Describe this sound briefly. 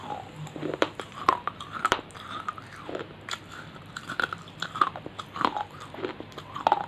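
Close-up biting and crunching of a hard, crunchy piece of food: sharp cracks at irregular intervals with chewing in between, over a steady low hum.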